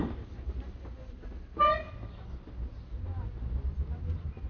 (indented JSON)
{
  "title": "mettmann, gasse, stufe",
  "description": "kleiner gassenaufgang zum markt, treppen, lose steinstufe, mittags\nsoundmap nrw: social ambiences/ listen to the people - in & outdoor nearfield recordings",
  "latitude": "51.25",
  "longitude": "6.98",
  "altitude": "129",
  "timezone": "GMT+1"
}